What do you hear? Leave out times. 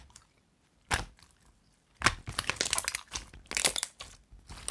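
Clear water-glue slime being poked, pressed and squished by hand.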